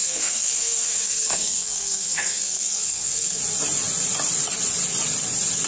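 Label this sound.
frying onions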